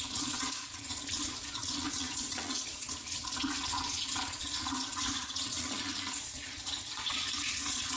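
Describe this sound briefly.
A chef's knife clicking and knocking on a wooden cutting board while garlic is peeled.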